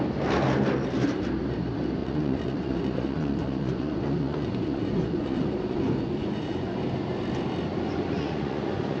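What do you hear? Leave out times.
Wheels of a sled on a Wiegand summer bobsled run rumbling steadily along its stainless steel trough, with occasional sharp scrapes and clacks.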